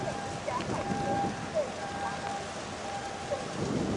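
Outdoor harbour ambience: a steady rushing noise like wind or rain on the microphone, with a faint steady whistle-like tone that stops and starts, and scattered faint short chirps.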